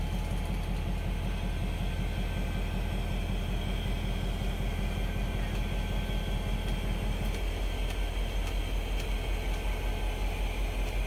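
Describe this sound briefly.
An EMD GP40 diesel locomotive's two-stroke engine running with a steady, pulsing rumble as the locomotive creeps along slowly.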